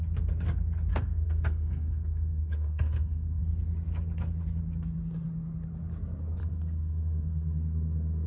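Steady low rumble of road traffic, with scattered light clicks and taps over it.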